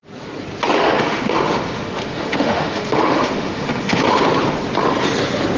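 Tennis rally on an indoor court: about five sharp pops of racquet strikes and ball bounces over the steady noise of the arena crowd, which grows louder toward the end.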